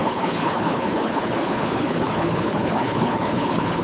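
Steady background hiss with a faint steady hum, unchanging throughout.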